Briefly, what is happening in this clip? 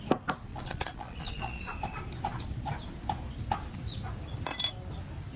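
Sharp clicks and scrapes of pliers and a metal blade on an AA battery as its outer wrapper and casing are pried off.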